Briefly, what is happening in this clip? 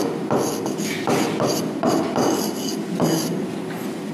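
Stylus writing on the glass of an interactive touchscreen display: about ten sharp taps, each as a pen stroke lands, with a short scrape after each.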